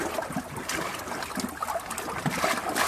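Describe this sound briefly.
Sea waves washing against rocks.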